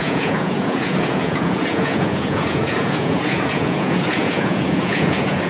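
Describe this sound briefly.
High-speed paper cup forming machine running, a steady dense mechanical clatter without pauses.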